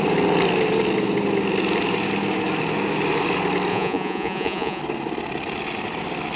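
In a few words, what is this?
car engine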